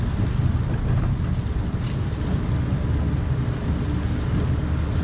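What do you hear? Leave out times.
Car driving on a wet road, heard from inside the cabin by a dashcam: a steady low rumble of engine and tyres.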